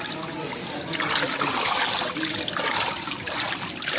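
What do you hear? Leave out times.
Hands scooping and splashing in shallow muddy water, with water trickling and splattering.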